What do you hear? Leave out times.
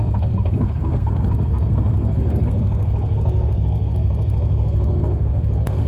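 Yamaha DW-24 fishing boat's Yamaha engine idling with a steady low rumble, with a few faint clicks over it.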